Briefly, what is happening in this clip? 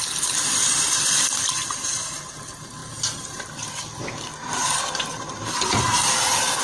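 Tomato paste mixed with water poured into a pot of bulgur and tomatoes, a long splashing, hissing pour.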